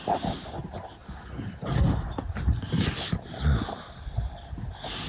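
Logs in plastic sacks being shifted in a car: crinkling plastic, a few soft knocks, and short breathy exhalations from the effort of lifting.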